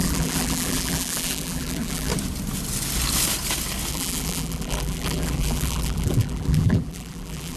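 Thin plastic takeout bags crinkling and rustling as they are handled and lifted into the car, over the low hum of the idling car. The rustling dies down about six and a half seconds in.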